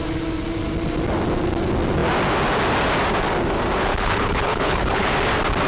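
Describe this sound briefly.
Emax 250 FPV racing quadcopter's motors and propellers heard from the onboard camera: a buzzing whine over wind rush that rises and falls in pitch with throttle.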